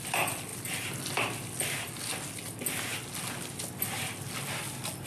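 Hand kneading minced mutton into a crumbly ground spice mix in a plastic bowl: soft, irregular squishing and pressing strokes, roughly one a second.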